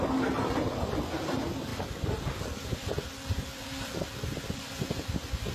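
Ship's anchor chain running away over the windlass and out through the hawse after breaking loose during anchoring: a continuous rumbling clatter of heavy steel links with irregular knocks, loudest at first, easing in the middle and with sharper knocks again near the end.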